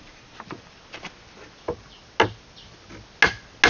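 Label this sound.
hammer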